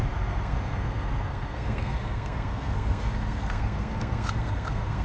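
Steady low rumble of wind on the microphone mixed with a vehicle engine running, with a few light clicks in the second half.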